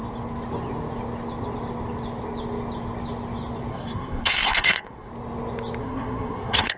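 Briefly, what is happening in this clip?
A finch rummaging in a clear acrylic window feeder, setting the seed rattling against the plastic.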